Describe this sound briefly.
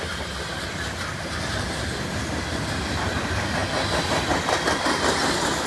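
Freight cars of a mixed freight train rolling past at close range: a steady rumble of steel wheels with clickety-clack over rail joints.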